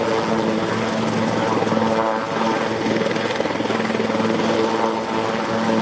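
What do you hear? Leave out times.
Sikorsky S-76A helicopter running with its main and tail rotors turning while it taxis backwards: a steady multi-tone drone from its twin turbine engines and rotors, over a thin high turbine whine.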